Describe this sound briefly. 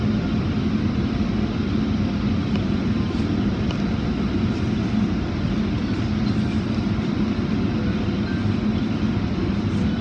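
Automatic car wash machinery heard from inside the car's closed cabin: a steady low drone with an even wash of noise over it that does not let up.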